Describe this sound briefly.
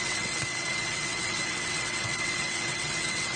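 Cabin noise of a 1964 Cessna 172E Skyhawk on final approach with flaps out: its engine and propeller run at a steady drone under a rushing hiss, with a thin high whine held throughout.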